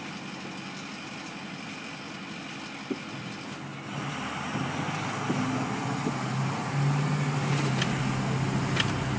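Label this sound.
bus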